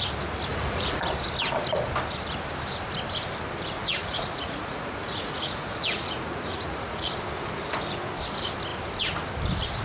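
Small birds chirping over faint outdoor background noise, with many short, quick, downward-sweeping notes repeated throughout. A low rumble comes in near the end.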